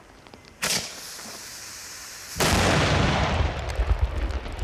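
A 500 g cipolla, a homemade flash-powder ground salute, going off: a sharp crack about a second in and a steady hiss, then a huge blast a little over two and a half seconds in, followed by a deep rumbling echo that rolls on.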